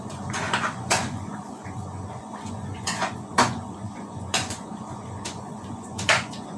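Metal spoon clinking and scraping against a stainless steel frying pan while stirring soup: about half a dozen sharp clinks at uneven intervals, over a faint steady low hum.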